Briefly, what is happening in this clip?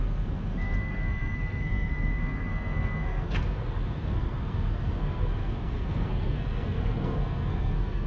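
Commercial microwave oven running with a steady hum over a low rumble of street traffic.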